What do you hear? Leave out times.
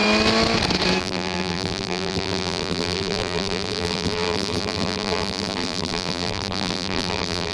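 Motorcycle engine at track speed, heard from an onboard camera with heavy wind noise over it. The engine note holds, drops and climbs again several times with throttle and gear changes.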